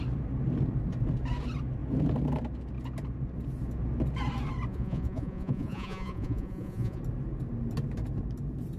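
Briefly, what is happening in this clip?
Car engine and tyre noise heard from inside the cabin.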